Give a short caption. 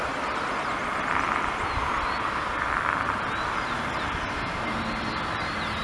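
Jet engines of a LATAM Airbus A320-family airliner on its takeoff run.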